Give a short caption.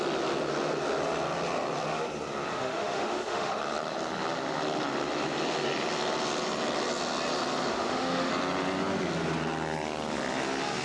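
Several 500cc single-cylinder speedway motorcycles racing together, their engine notes rising and falling and overlapping as the riders accelerate and pass.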